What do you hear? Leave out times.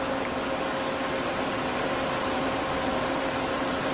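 Friction stir welding machine running steadily: a constant mechanical hum with a steady tone over an even, fan-like noise.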